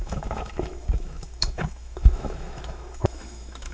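Fingers pulling a sauce-covered crispy chicken drumstick out of thick butter chicken sauce on a plate: a scatter of short, wet, sticky clicks.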